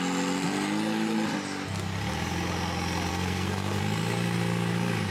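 Rock crawler buggy's engine under load on the rocks. It revs up over the first second and a half, then runs steady at lower revs for about three seconds before dropping off near the end.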